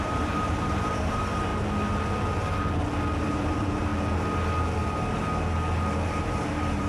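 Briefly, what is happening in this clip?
Amplified harsh noise from contact microphones on an angle grinder cutting through a car tire and on a calculator rubbed against sandpaper.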